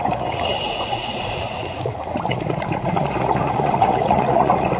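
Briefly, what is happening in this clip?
A scuba diver breathing through a regulator, heard underwater through a GoPro housing.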